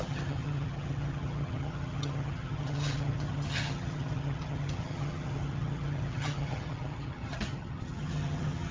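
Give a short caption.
Steady low mechanical drone, with scattered clicks and knocks as metal parts and a screwdriver are handled on an air-compressor motor.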